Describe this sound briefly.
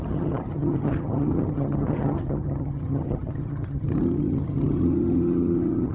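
Dirt bike engine heard from on board, revving hard and dropping back again and again as the throttle is opened and closed over the course, with short knocks from the rough ground.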